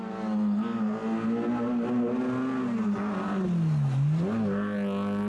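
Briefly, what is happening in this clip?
Rally hatchback engine pulling hard, its note climbing in pitch and dropping sharply again and again as it changes gear and lifts for corners on the stage.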